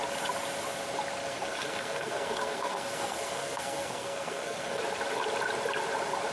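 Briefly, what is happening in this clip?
Underwater sound of a scuba diver breathing from a regulator.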